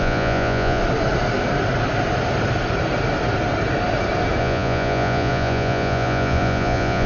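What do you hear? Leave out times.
Jet aircraft engines running on the tarmac: a steady high whine over a low rumble, unchanging throughout.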